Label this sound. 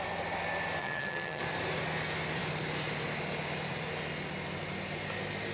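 ATV engine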